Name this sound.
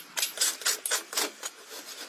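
hoof rasp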